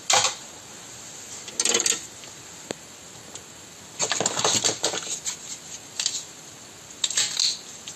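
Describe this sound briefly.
Scattered clicks, taps and rustles of hands handling small tools, wires and parts of an airsoft pistol during a MOSFET install.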